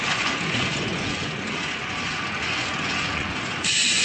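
Wind rushing over an action camera's microphone with the road noise of a bicycle rolling on pavement, steady, then much louder just before the end.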